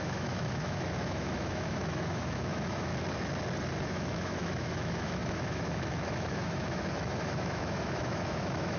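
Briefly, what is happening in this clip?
Single-engine light aircraft's engine and propeller running steadily in flight, heard from inside the cockpit as a loud, even drone.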